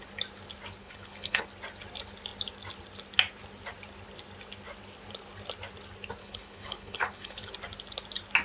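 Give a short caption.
Scattered light clicks and taps from a plastic squeeze bottle and small plastic cups being handled while pouring medium is poured into cups of acrylic paint, with soft drips. A steady low hum runs underneath.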